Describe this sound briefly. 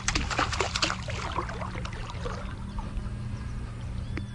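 Feet splashing and scuffing in shallow muddy river water, kicking up the mud.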